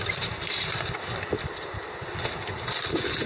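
Low wind rumble on the microphone, with a few faint metallic clicks as a propane pigtail hose's fitting is threaded by hand into a brass adapter.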